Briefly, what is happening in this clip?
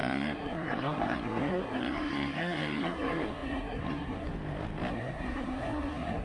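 Dirt bike engine, heard from the rider's helmet, revving up and falling off again and again as the rider accelerates and shifts gears.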